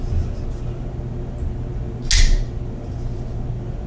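Custom Knife Factory Gratch flipper folding knife flipped open, its blade snapping into the locked position with one sharp metallic click about two seconds in.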